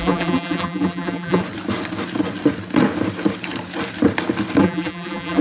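Wire whisk beating a thick pudding mixture by hand in a glass bowl: a wet stirring sound with irregular sharp clicks of the whisk wires against the glass, the loudest about two and a half seconds in.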